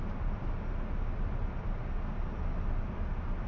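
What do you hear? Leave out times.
Running sound of a JR Central 373 series electric train, recorded inside the motor car KuMoHa 373-5 while it travels at speed: a steady low rumble of wheels on rail with a faint steady hum.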